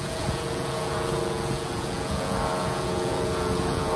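Wind buffeting the microphone over the rushing, flood-swollen river, with a steady engine drone of several tones that comes in about half a second in and slowly grows louder.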